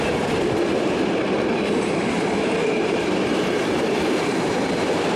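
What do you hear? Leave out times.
PKP Intercity EP07 electric locomotive hauling a passenger train along the platform.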